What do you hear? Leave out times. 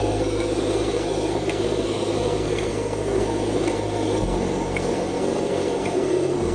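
Radio-controlled miniature model truck driving, its small electric motor and gears running steadily.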